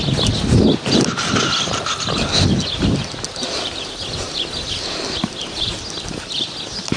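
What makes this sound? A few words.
footsteps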